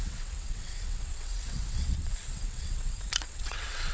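Heavy shears cutting through thick leather over a low rumble, with a couple of sharp clicks near the end.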